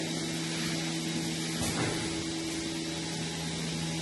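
Steady mechanical hum and hiss of milking parlor machinery, with a light knock about two seconds in.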